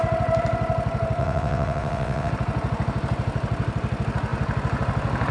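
BMW C400 GT maxi-scooter's 350 cc liquid-cooled single-cylinder engine idling with an even, rapid pulse while the scooter stands still.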